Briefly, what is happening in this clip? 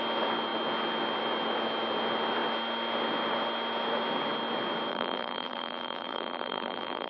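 Electric motor and pusher propeller of a Bixler foam RC plane whining steadily over rushing air, heard from its onboard camera.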